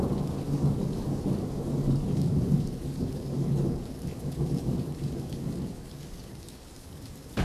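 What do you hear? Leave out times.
Soft rain-like hiss.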